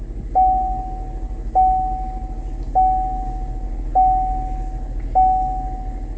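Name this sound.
car chime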